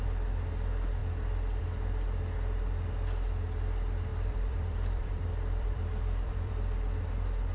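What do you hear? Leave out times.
Engine drone under way: a steady, loud low rumble with a constant hum above it.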